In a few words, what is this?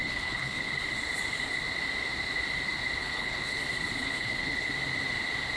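insects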